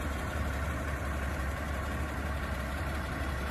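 Heavy diesel engine idling steadily, a constant low hum with no change in speed.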